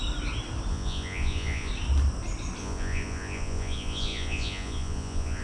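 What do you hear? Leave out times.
Several birds chirping and calling over a steady, high-pitched insect drone.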